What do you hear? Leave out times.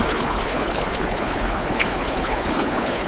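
Calm sea water lapping gently in a shallow bay: a steady, even wash with a few brief ticks and small splashes.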